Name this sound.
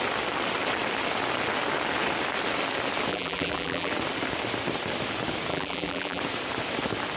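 rain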